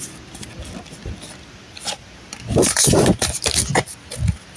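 Pokémon trading cards being slid and shuffled against each other in the hand: a short run of papery rubs and flicks starting just under three seconds in, after a near-silent stretch.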